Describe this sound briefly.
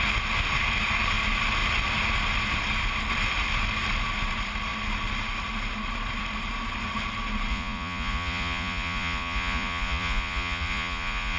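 BMW Z4 Coupé cruising at steady speed.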